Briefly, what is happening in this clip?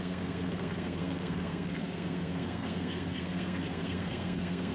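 Kubota DC-108X combine harvester's diesel engine running steadily under load as it cuts and threshes a thick, flattened rice crop, with a steady hiss over it.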